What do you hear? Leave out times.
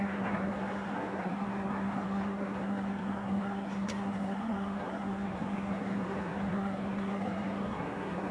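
Harbour ambience under a steady low engine hum from the boats on the water.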